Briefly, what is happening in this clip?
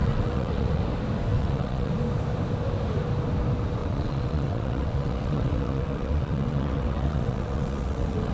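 Steady low rumble of busy city background noise, mostly traffic, with a faint steady hum.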